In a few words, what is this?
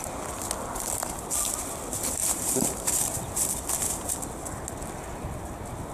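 footsteps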